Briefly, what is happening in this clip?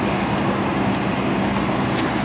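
Heavy rain falling steadily, an even hiss with a low steady hum beneath it and no thunder.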